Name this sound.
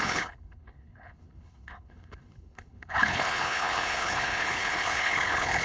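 power tool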